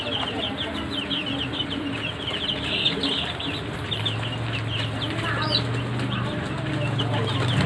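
A brood of ten-day-old Sonali chicks peeping continuously, many short high cheeps overlapping. A low steady hum joins about halfway through.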